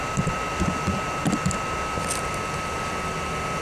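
A handful of computer keyboard keystrokes, short sharp clicks spread over the first two and a half seconds, over a steady background tone.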